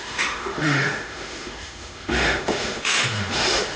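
A single sharp smack about three seconds in, with short low grunts and scuffling around it.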